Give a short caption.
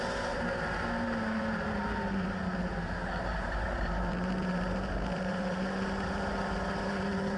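BMW E30 race car's engine heard from inside the cabin at race pace, its pitch climbing and falling several times as the car speeds up and slows, over steady wind and road noise.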